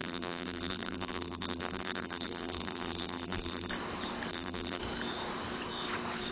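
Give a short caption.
A steady, high-pitched insect trill.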